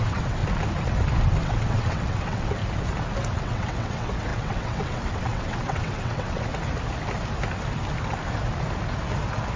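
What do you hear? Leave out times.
Steady light rain, an even hiss of falling drops.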